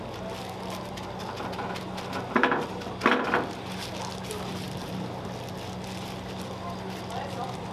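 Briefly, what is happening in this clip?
Rice sizzling on a hot stone plate as it crisps into nurungji (scorched rice crust) under a roasted chicken, over a steady low hum.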